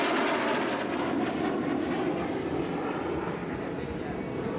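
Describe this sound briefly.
Jet engines of a formation of KAI T-50B Golden Eagle display jets flying overhead.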